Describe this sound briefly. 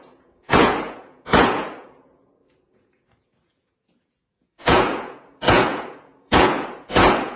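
Eight 9mm pistol shots from a Glock 17, in two strings of four, each a sharp crack with a short echo off the walls of an indoor range.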